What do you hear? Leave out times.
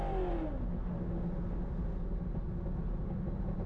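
Chevrolet Corvette C5's 5.7-litre V8 with a Corsa exhaust, driving under way.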